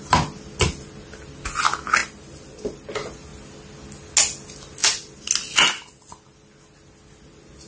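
Slime being squeezed and poked, giving about ten sharp, sticky pops and clicks in quick succession, which stop about six seconds in.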